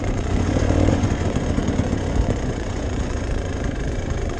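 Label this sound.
dirt bike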